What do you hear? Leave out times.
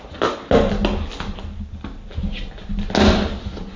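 Cardboard box and clear plastic packaging handled by hand as it is opened.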